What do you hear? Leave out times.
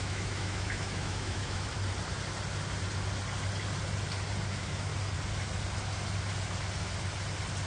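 Heavy rain falling steadily, an even hiss.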